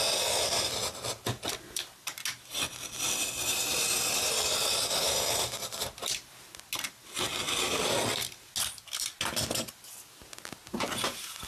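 Craft knife drawn along a steel ruler, slicing through a sheet of card in two long scraping strokes. In the second half, a run of sharp clicks and taps as the ruler and card are handled.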